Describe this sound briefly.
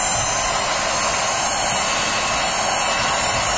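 Electric heat gun running steadily, its fan blowing air with a high whine over the rushing sound, used to push wet resin into wave lines.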